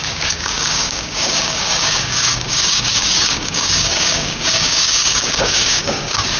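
Hands rubbing and pressing an embossed cardstock panel flat onto a card base: a run of irregular papery swishes with a few small clicks.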